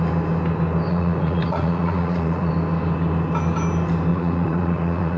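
A steady low hum of unseen running machinery, with a single sharp click about one and a half seconds in and a short metallic clink just past the middle as the metal cable-gland parts are handled.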